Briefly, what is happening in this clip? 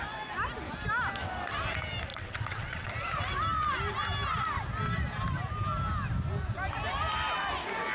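Several people shouting at once from the sideline of a junior rugby league game, with high-pitched calls overlapping and rising and falling.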